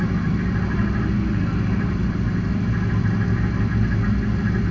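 Race car engine idling steadily, with no revving.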